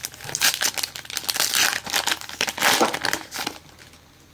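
Foil wrapper of a Panini Optic basketball card pack being torn open and crinkled, a run of crackling rips with the loudest tear about three seconds in; the crinkling stops near the end.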